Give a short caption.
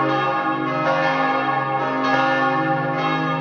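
Several church bells pealing together: rapid, overlapping strikes over a continuous ringing hum, held at an even level.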